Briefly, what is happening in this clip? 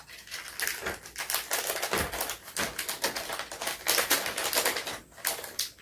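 Plastic candy wrapper crinkling as a jelly packet is torn open and handled.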